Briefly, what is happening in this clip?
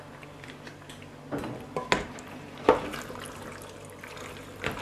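Cooked penne being stirred into tomato and sausage sauce in a stainless steel pot: wet squishing of pasta and sauce.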